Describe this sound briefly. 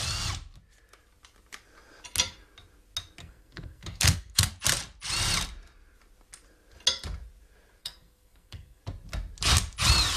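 Metal clicking and knocking from a hand tool undoing a mobility scooter motor's mounting bolts.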